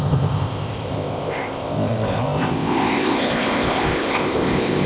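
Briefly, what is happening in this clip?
Cars accelerating hard through the gears in street drag races. The engine note climbs in pitch and drops back at each upshift, over several short runs.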